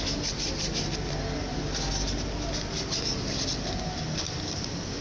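A sheet of origami paper rustling and crinkling as hands fold and crease it, with short crackles and one sharper click about three and a half seconds in.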